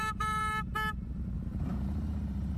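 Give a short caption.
Harley-Davidson Electra Glide's V-twin engine running at road speed, its pitch falling and rising as the throttle changes.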